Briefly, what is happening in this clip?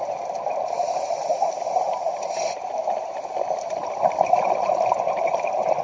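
Scuba diver's regulator breathing underwater.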